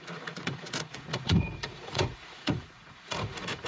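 Plastic centre-console trim of a Ford Mondeo Mk4 being pried loose with a plastic trim removal tool: an irregular run of sharp plastic clicks and snaps as the retaining clips give, the loudest about one and a half seconds in.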